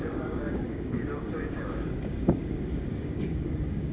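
Low, steady rumble of a Soyuz-2.1a rocket's engines as it climbs away after liftoff, with a single sharp crackle about two and a half seconds in.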